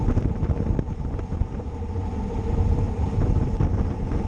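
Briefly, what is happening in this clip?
Wind buffeting the microphone of a camera carried on a racing bicycle at speed, a steady rushing with a faint hum underneath.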